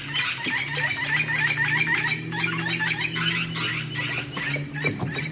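Rapid high chirping calls from a small animal, about five a second, over a steady low hum.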